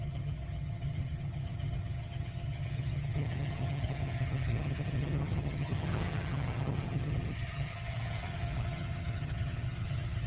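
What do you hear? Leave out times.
Ford 351 Windsor V8 with headers idling with a steady low throb, revved up and back down a few times.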